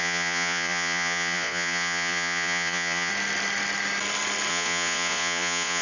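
Hand blender with a mini chopper bowl running steadily, whizzing basil, walnuts and olive oil into pesto. The motor briefly slows about one and a half seconds in, then runs on and cuts off near the end.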